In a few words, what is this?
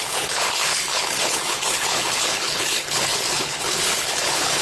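plastic packet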